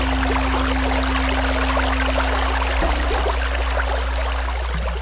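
The last held notes of a cello and acoustic guitar ring out and stop, the lower tone about two and a half seconds in and a higher one near the end, over a steady hiss with faint crackle.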